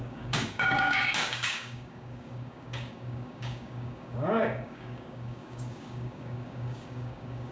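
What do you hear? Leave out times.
Steamed wooden board being handled and worked into a bending jig: a few sharp knocks.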